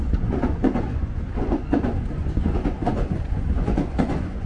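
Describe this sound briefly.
Kintetsu electric train.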